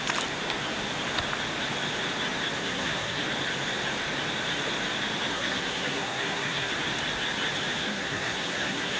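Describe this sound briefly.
Steady outdoor background hiss, even and unchanging, with a few faint ticks.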